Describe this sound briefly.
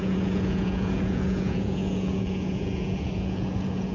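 A fire engine's engine runs steadily to drive its pump for the hose line, a constant drone with a strong even hum. A few short sharp pops come through it at scattered moments.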